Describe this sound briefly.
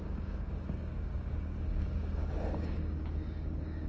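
Steady low hum of city street traffic.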